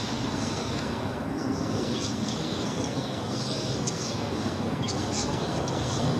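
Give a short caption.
Bull-headed shrike calling in short, sharp, high notes scattered irregularly.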